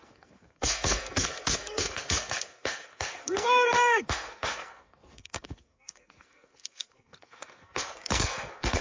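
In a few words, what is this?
gunfire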